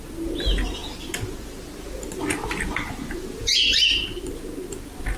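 A few short, high bird chirps, the loudest two close together a little before four seconds in, with faint clicks and low room noise between them.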